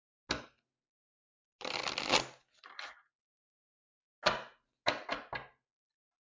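A deck of tarot cards being shuffled by hand: a sharp click about half a second in, a brief riffling rush of cards around two seconds in, then four quick clicks of the deck being tapped and squared.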